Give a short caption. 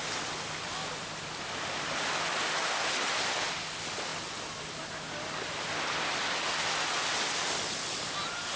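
Small waves washing onto a sandy shore.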